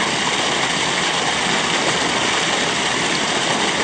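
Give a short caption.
Rushing water.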